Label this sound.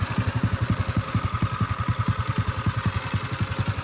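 go-kart engine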